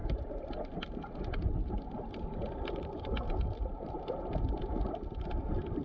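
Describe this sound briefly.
Muffled underwater rushing and gurgling of water heard through a submerged camera while snorkeling, dotted with many faint crackles and clicks.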